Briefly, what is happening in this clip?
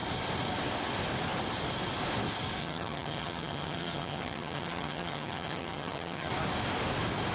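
Steady wind rush on an action camera's microphone mixed with the hum of road-bike tyres rolling on asphalt, riding at speed.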